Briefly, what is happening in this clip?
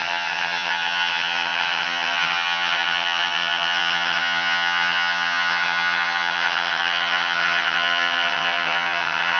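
Piko Hobby model locomotive running with a long train of freight wagons.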